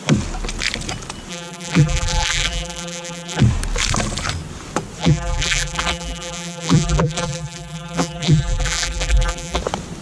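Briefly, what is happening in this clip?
Steel axe chopping into a fallen log, with repeated sharp blows as the bit bites into the wood and knocks out chips.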